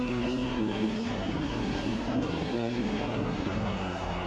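Off-road vehicle engine running hard while being ridden, its pitch rising and falling repeatedly as the throttle is worked, dipping near the end and then climbing again.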